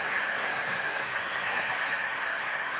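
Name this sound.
freight train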